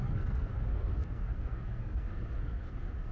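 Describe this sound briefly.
Steady low rumble of a vehicle in motion, with an even hiss over it.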